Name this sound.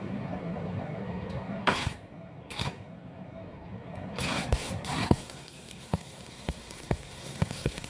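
welding arc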